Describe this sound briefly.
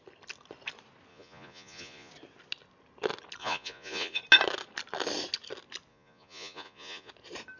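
A person chewing and biting mouthfuls of braised monkfish offal and steamed rice close to the microphone.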